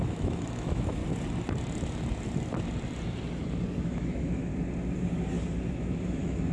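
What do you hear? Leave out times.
Steady rumble of road and wind noise inside a moving car.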